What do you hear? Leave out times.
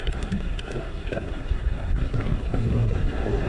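Yeti SB 4.5 mountain bike riding fast down a dirt trail, heard from the bike-mounted GoPro: wind buffeting the microphone, a low rumble of tyres over dirt, and the bike rattling and clicking over bumps.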